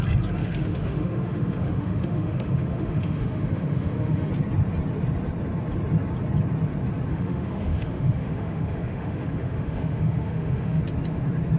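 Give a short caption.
Steady low rumble of a car driving at highway speed, tyre and engine noise heard from inside the cabin.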